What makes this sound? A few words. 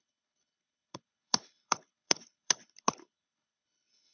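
stone tapping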